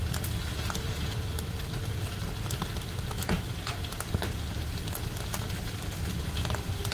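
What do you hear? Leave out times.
Wood fire crackling in the firebox of a wood-burning cook stove: sharp irregular pops and snaps of burning split wood over a low steady rumble.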